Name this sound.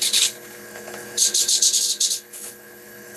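lathe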